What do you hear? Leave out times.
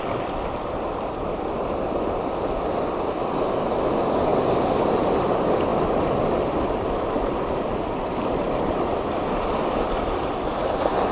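Surf breaking and washing over a shallow rock reef: a steady rush of seawater over rock.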